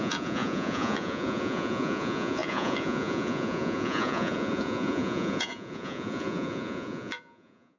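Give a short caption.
Metal ladle knocking and scraping in a large aluminium pot as grated carrot, milk and sugar are stirred.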